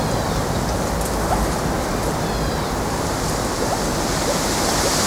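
Steady rushing of wind through trees, getting a little louder near the end, with a few faint, distant bird chirps.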